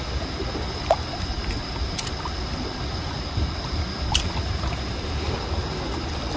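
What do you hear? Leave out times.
Sea water lapping and trickling at the harbour edge over a low steady rumble.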